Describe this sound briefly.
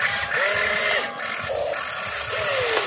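Electric motors of a toy RC excavator whining in short strokes as it swings its arm and dumps a bucket, the pitch rising and falling with each move, over a steady high hiss.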